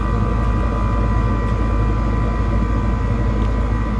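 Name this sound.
air conditioner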